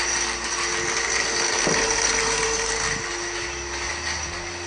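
Countertop electric blender running steadily, churning a mango milkshake with milk, cream and ice cubes in its jar: a continuous motor hum over a churning rattle.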